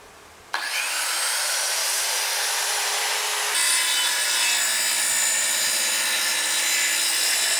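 Corded handheld circular saw switched on with a click about half a second in, its motor spinning up with a faint rising whine, then running steadily; about three seconds later the sound turns brighter and a little louder as the blade cuts into a thin plywood sheet.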